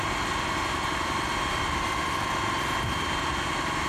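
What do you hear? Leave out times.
Rear-load garbage truck's engine idling steadily, with a steady high whine over the engine noise.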